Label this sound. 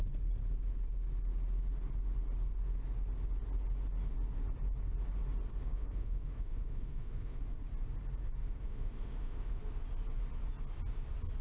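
cat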